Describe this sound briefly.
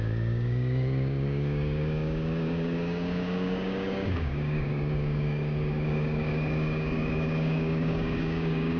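Yamaha MT-09 SP's inline three-cylinder engine under way.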